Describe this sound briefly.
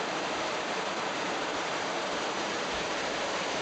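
The fast current of the Gave river rushing over broken, rippled shallows: a steady, even rush of water.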